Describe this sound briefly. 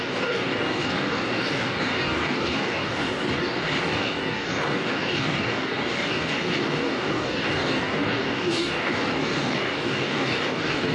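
Narrow-gauge freight train's tank wagons rolling past at close range: a steady rumble of steel wheels on rail with clicks over the rail joints.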